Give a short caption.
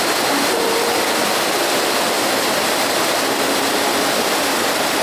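Steady rush of a flowing stream.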